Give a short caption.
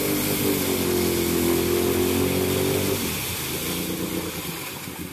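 Can-Am Outlander ATV engine revved hard and held high as its spinning tires churn through deep mud.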